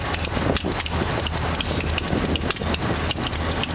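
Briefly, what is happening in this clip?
Diesel-electric freight locomotive idling close by: a loud, steady engine rumble with constant rattling.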